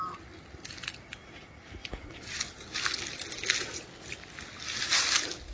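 Rustling and crunching of dry grass and reeds underfoot, with scattered crackles that thicken about halfway through and peak near the end.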